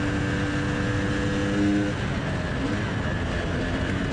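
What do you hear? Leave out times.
Sherco 300 two-stroke supermoto engine under way at speed.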